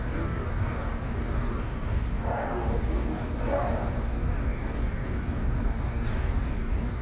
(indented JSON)
{
  "title": "XinXing Park, Taipei City - Night park",
  "date": "2014-04-15 21:38:00",
  "description": "Night park, Dogs barking, Women chatting voices, Traffic Sound\nPlease turn up the volume a little. Binaural recordings, Sony PCM D100+ Soundman OKM II",
  "latitude": "25.06",
  "longitude": "121.52",
  "altitude": "12",
  "timezone": "Asia/Taipei"
}